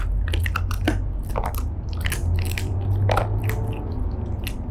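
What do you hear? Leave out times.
A Shiba Inu chewing dried chicken jerky, with many irregular crunches and bites.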